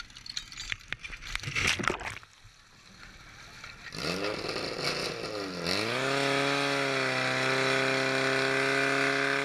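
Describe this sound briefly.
Knocks and clatter of hoses and couplings being handled.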